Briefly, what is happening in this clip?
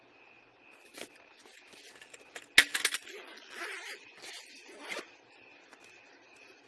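Scraping and rustling of clothing and gear against a body-worn camera.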